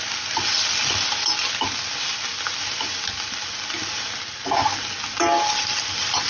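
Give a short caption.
Chopped onion sizzling in hot oil with whole spices in a stainless steel pan, with a metal spoon stirring and scraping against the pan in many small clicks.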